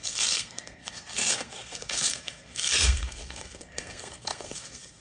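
A handmade paper envelope being torn open by hand: a few short rips and crinkles of paper, the loudest about three seconds in, with a low bump.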